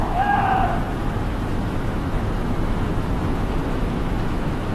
Muntjack on Malvern Hills, Malvern, UK - Muntjack
These very shy and infrequent visitors to our area are heard moving across the landscape of the hills on a windy night. I believe there are 2 of these deer in this clip captured with the microphones on the roof of the house.
I have placed the location where I believe the Muntjacks might be.
MixPre 6 II with 2 x Sennheiser MKH 8020s.
England, United Kingdom, 14 June 2021